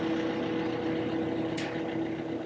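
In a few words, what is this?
engine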